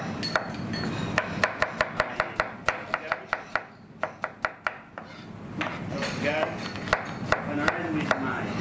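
Chef's knife dicing an onion on a cutting board: quick runs of sharp knife strikes, about four to five a second, thinning out near the middle and picking up again near the end.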